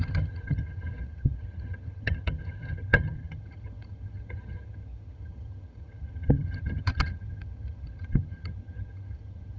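Gila monster feeding at a quail nest: irregular sharp cracks and clicks with soft low knocks, bunched near the start and again about six seconds in, typical of eggshell being crunched and licked up.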